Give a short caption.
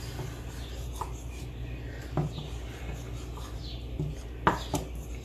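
A wooden spoon stirring thick, simmering mole sauce in a stainless saucepan: a few soft pops and clicks.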